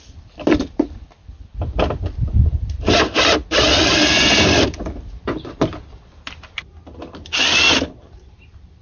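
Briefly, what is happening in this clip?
A cordless power driver runs in a few short bursts, backing out bolts.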